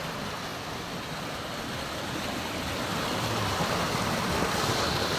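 Clear stream water rushing fast through a narrow stone-walled channel: a steady rushing hiss that grows gradually louder.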